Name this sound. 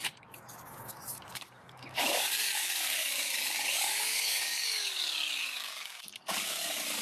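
power tool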